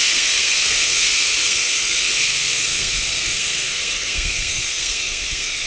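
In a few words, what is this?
air brake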